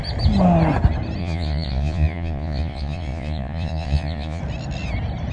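Many birds chirping, short quick calls overlapping throughout, over a low rumble; a brief man's call about half a second in.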